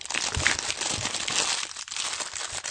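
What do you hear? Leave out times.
Clear plastic packaging crinkling as hands handle foam squishy donuts sealed inside it, a continuous crackly rustle with many small clicks.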